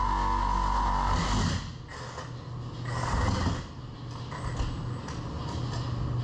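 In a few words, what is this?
power drill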